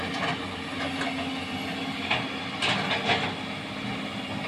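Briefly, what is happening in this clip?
Hydraulic breaker on a Doosan crawler excavator hammering hard rock in a fast, steady run of blows over the running diesel engine.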